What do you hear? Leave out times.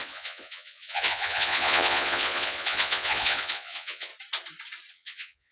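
Domestic pigeons cooing inside a small loft. Loud noisy stretches cut in and out abruptly, with several short silent gaps between them.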